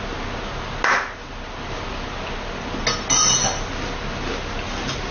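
A sharp clink of tableware on a hard surface about half a second in, then a short crackling rustle about two and a half seconds in.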